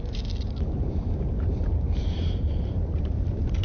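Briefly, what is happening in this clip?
Steady low wind rumble on the microphone.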